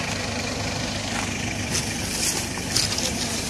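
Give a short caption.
A vehicle engine idling steadily.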